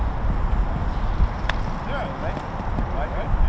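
Low, fluctuating rumble of wind on the microphone, with faint, indistinct voices and two short clicks, one a little before halfway and one near the end.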